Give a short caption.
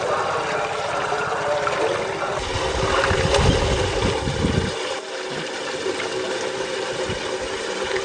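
Water swirling and draining down a whirlpool's central hole in a continuous rushing, trickling wash.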